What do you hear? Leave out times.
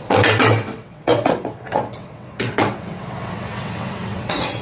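Aluminium kadai knocking and scraping as roasted chana dal is tipped out of it and the empty pan is set back on the gas stove: several separate clatters.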